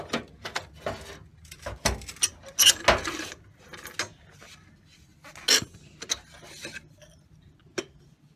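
Metal clinks, knocks and scraping as a coil spring and its top-mount parts are slid off a car's front strut by hand. The loudest scraping rattle comes about two to three and a half seconds in, with a few single knocks after.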